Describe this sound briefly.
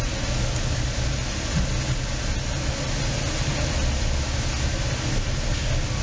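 Inside a moving Virginia Railway Express double-decker commuter coach.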